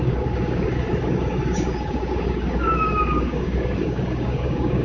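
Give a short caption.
City bus ride heard from inside the cabin: steady engine and road noise.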